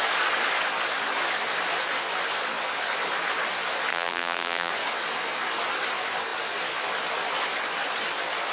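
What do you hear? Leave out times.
Small rocky stream rushing over stones in a shallow riffle.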